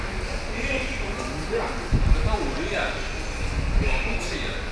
Siping Road Station, Shanghai - walking in the station
walking in the station, Siping Road station, To exit from the station platform to the upper, Binaural recording, Zoom H6+ Soundman OKM II
Yangpu, Shanghai, China, 23 November 2013